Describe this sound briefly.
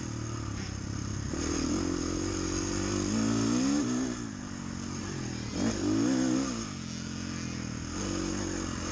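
Dirt bike engine heard from the rider's seat, revving up and falling back repeatedly as the bike is ridden hard along a muddy, rutted track.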